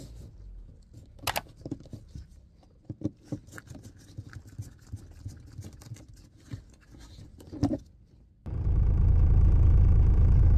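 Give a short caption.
Plastic dashboard trim being fitted back over a DAF truck's instrument cluster by hand: a long run of scattered clicks, knocks and scrapes.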